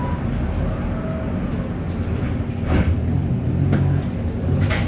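Tram running along the street, heard from inside the car as a steady low rumble, with a couple of sharp clicks about three and five seconds in.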